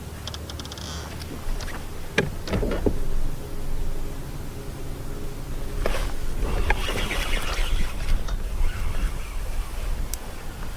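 Fishing reel and line sounds as a bass is hooked and reeled in, over a low steady rumble that grows louder about a second in, with a busier stretch of noise in the middle.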